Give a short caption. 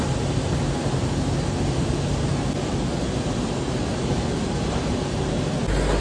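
Snack-production machinery running: conveyor belts, a feeder and a packaging machine make a steady mechanical noise over a low hum.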